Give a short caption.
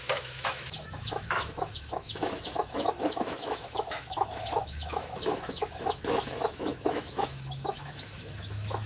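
Vegetables stirred and sizzling in a large steel pot, with irregular scraping knocks.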